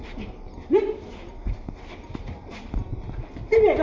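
A woman's short shouted cries as she struggles against being dragged, one about a second in and another near the end, with scuffling footsteps on paving between them.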